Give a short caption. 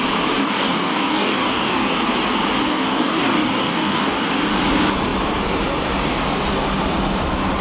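Steady rushing and bubbling of live steam being blown into a dye bath in an open steel dyeing vat, the liquor churning and frothing.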